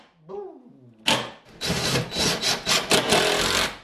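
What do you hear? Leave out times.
Cordless DeWalt drill driving fasteners through a steel mounting plate into the wall, in three runs with short pauses. After the first run the motor winds down in a falling tone.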